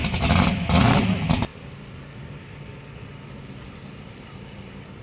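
Purple drag car's engine revving loudly through open exhaust pipes that exit ahead of the front wheel, surging twice, then cut off abruptly about one and a half seconds in. After that a quieter steady background hum remains.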